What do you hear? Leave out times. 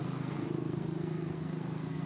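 A motor vehicle engine running steadily nearby.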